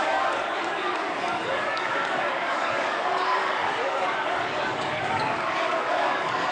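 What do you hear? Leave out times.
Gymnasium sound during basketball play: a ball bouncing on the court and the voices of a crowd echoing in the hall, with short sharp impacts and a few brief high squeaks scattered through it.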